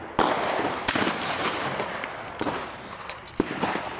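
12-gauge Browning break-action shotgun fired at a clay target: a loud report about half a second in, then a second sharp crack about a second in, each trailing off in echo. Fainter sharp shots follow later.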